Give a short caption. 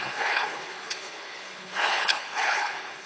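A metal fork clinking and scraping against a plastic bowl of rice.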